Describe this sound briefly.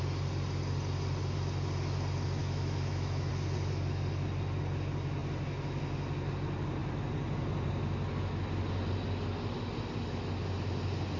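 Alsthom diesel locomotive No. 4110's engine running with a steady, loud, low drone as the locomotive moves along the platform.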